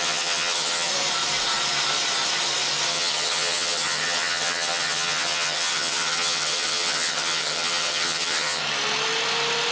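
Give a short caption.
Power grinder working the steel of a railroad-spike knife blade.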